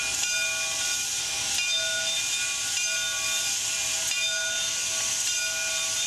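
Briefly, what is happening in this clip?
Steam locomotive moving slowly with its cylinder cocks open: a loud, steady hiss of steam jetting out beside the cylinders.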